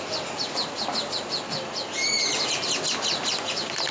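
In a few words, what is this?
birds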